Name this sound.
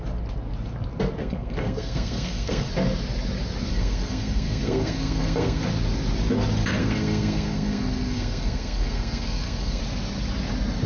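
water tap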